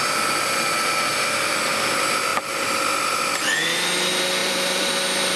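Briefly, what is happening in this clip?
Food processor motor running steadily while it blends biscuit crumbs with softened butter for a cheesecake base.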